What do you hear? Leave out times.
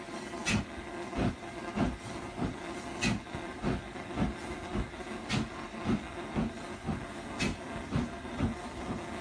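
SR S15 class two-cylinder 4-6-0 steam locomotive No. 847 pulling a train away from a stand, heard from the first carriage.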